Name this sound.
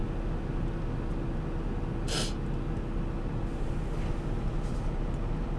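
sniffing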